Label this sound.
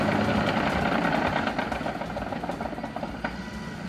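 bulldozer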